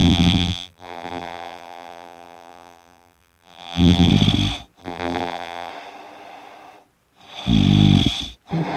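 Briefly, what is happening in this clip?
Someone snoring deeply in sleep.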